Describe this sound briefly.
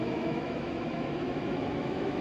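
Metro train pulling out of an underground station: a rumble of wheels on rail.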